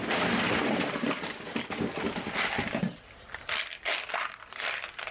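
A hand rummaging through loose small cardboard boxes and plastic bottles in a cardboard pallet box, with packaging rustling and crinkling for about three seconds, then a few separate clicks and taps as items knock together.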